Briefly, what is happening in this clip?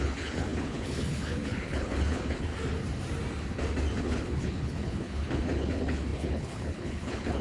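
Covered hopper cars of a grain train rolling past: a steady loud rumble of steel wheels on rail with scattered clicks over the joints, and a faint high wheel squeal a few times.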